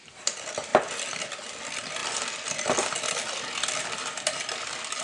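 Red plastic hand-cranked food mill grinding cooked strawberries: a continuous wet scraping as the blade sweeps the pulp over the perforated disc, with a couple of sharper clicks from the mechanism. The strawberries are being puréed while the seeds are held back.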